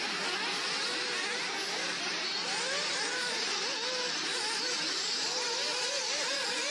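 Several nitro-powered RC off-road cars' small glow-fuel engines racing, each revving up and backing off so that their high, buzzing pitches rise and fall over one another without a break.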